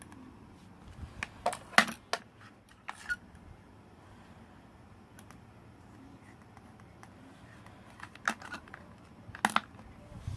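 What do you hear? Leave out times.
Small clicks and taps of hands handling a hot glue gun, a glue stick and hard plastic toy parts.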